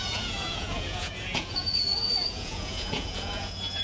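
Indian Railways passenger coaches rolling slowly past a platform as the express arrives: a steady low rumble with sharp wheel clicks over the rail joints. A brief high-pitched wheel squeal comes about two seconds in.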